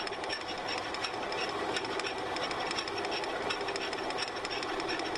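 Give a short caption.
A belt-driven Brown & Sharpe No. 2 horizontal milling machine running: a steady, even mechanical clatter from its belt, stepped cone pulley and gearing.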